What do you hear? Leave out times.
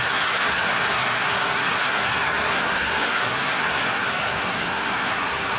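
Moving passenger train: a steady rushing noise of wheels on rails that gets gradually a little quieter.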